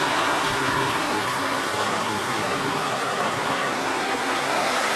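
Ocean surf breaking and washing up over a sand beach, a steady hiss of waves.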